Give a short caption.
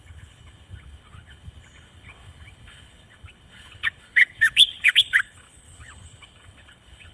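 Olive-winged bulbul calling.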